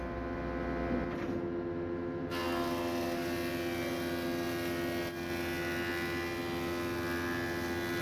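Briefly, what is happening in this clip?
A thickness planer runs with a steady hum.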